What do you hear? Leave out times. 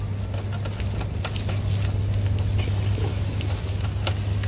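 Crayfish sizzling and crackling on a braai grid over hot coals.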